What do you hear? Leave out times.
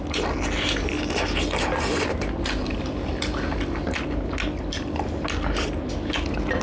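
Close-miked eating: wet chewing and smacking of chicken curry and rice eaten by hand, with many small irregular clicks and fingers working on steel plates, over a steady low hum.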